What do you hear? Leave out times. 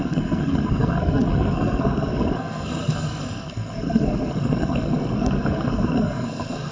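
Underwater sound of scuba breathing through a regulator: long gurgling rushes of exhaled bubbles alternate with short hissing inhalations, six breaths in a slow, regular cycle.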